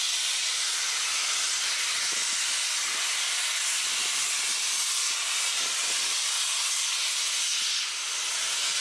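Steady loud hiss of steam venting from a steam locomotive's open cylinder drain cocks.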